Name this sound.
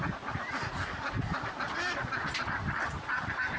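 duck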